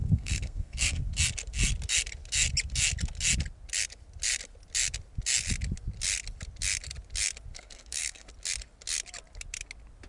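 Socket ratchet with a 16 mm deep spark-plug socket clicking in quick back-and-forth strokes, about two a second, as the spark plugs are loosened; the clicking stops near the end.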